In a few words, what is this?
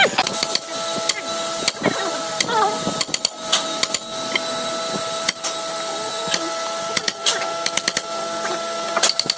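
miter saw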